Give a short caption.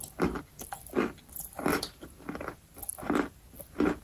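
A person biting into a block of white chalk and chewing it.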